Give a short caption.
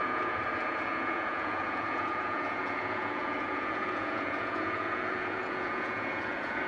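Several Aristocraft G-scale diesel model locomotives (SD45s and GP40s) running along the track: a steady mechanical hum of motors, gearing and wheels on rail, with several steady tones.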